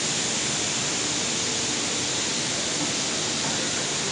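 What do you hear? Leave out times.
Steady hiss of water spraying inside a heavy-component cleaning (industrial parts-washing) machine.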